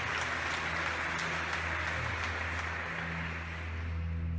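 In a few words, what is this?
applause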